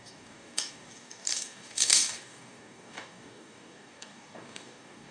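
Hand pruning clippers snipping through thick philodendron stems: a few sharp snips, the loudest about two seconds in, then fainter clicks.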